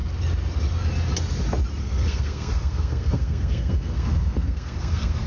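Logging truck's diesel engine droning low and steady under way, heard from inside the cab, with road rumble and a few light knocks from the rough wet forest road.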